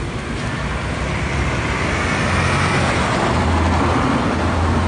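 Street traffic: a motor vehicle's engine and tyre noise build up about halfway through and stay loud, with a low engine hum.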